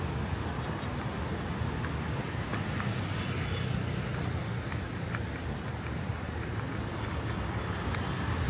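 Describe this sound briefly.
City street traffic.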